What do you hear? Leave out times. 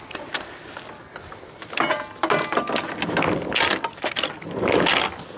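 Steel anchor chain and a Delta anchor clanking and rattling as they are pulled and handled by hand at the bow, in irregular knocks, a few ringing briefly.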